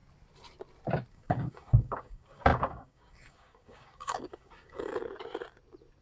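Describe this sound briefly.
People eating a meal by hand.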